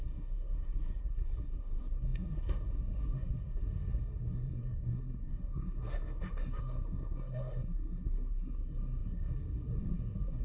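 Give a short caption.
Toyota Vitz's 1.0-litre three-cylinder 1KR engine and tyres running steadily on the move, a constant low rumble.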